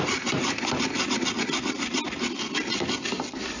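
Stiff-bristled brush scrubbing back and forth inside the wet, soapy plastic detergent-drawer recess of a washing machine, in quick short strokes, several a second.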